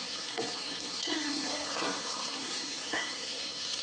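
Sliced onions sizzling in oil in a large aluminium pot as they are fried toward golden, stirred with a long metal spoon. The spoon strikes the pot about four times, each a sharp clank with a brief ring.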